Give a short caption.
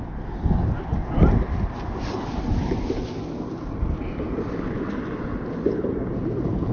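Wind buffeting the microphone in an uneven low rumble, with occasional small knocks from handling.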